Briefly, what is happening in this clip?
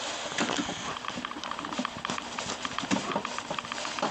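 Light clicks, taps and rattles of hand tools and parts being handled in a snowmobile engine bay.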